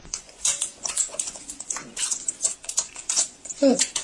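A macaque eating with a metal spoon from a ceramic bowl: a steady scatter of small sharp clicks and taps of the spoon in the bowl, with wet mouth smacks of chewing. Near the end comes a short voiced 'mm', the loudest sound.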